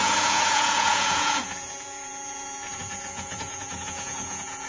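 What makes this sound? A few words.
immersion blender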